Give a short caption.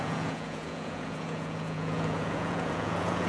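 Steady engine noise of a large motor vehicle running close by, with a low hum that grows gradually louder.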